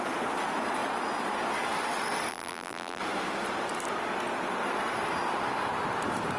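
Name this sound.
road traffic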